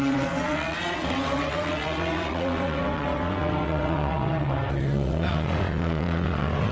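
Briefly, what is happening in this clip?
Drag-racing motorcycle engine at full throttle, its note climbing in steps as it shifts up through the gears.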